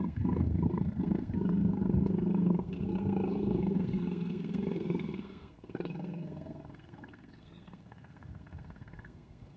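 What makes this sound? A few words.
hippopotamus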